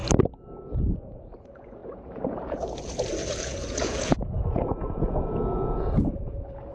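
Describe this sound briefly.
Water sloshing, splashing and gurgling in a small pool as a penguin chick swims past a camera at the waterline, sounding muffled where the water covers the microphone, over a steady hum. The sound changes abruptly several times.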